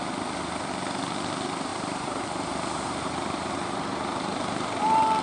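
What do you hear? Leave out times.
A small outrigger fishing boat's engine running steadily, mixed with the wash of surf.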